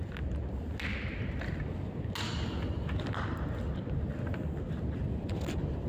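Steady low rumble of wind and handling noise on a handheld phone microphone, with a handful of sharp clicks and knocks, the loudest about two seconds in.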